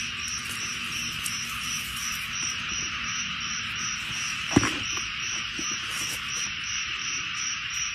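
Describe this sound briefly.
Insects, crickets or similar, chirring steadily in the wet grass: a continuous high hiss overlaid by a rapid, evenly pulsing higher chirp. A few short sharp clicks and knocks break in.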